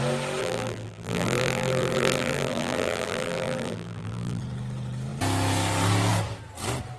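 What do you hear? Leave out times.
Monster truck engines revving hard over and over.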